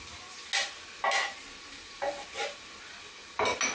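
A metal spoon clinks and scrapes against a frying pan and a ceramic bowl as fried prawns are spooned out: about six sharp clinks, the loudest a quick double near the end.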